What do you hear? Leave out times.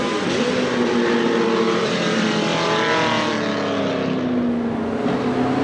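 Historic racing car engines passing one after another, their notes rising and falling with gear changes.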